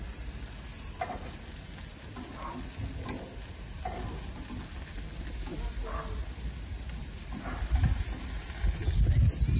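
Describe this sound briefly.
Sausages and burgers sizzling on the hot grate of a gas barbecue, a steady hiss, with occasional scrapes and clicks of metal tongs turning the meat.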